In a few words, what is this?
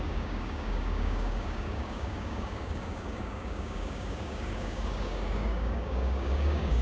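traffic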